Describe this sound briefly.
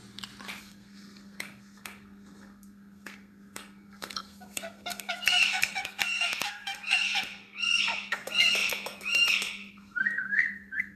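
Indian ringneck parrots calling.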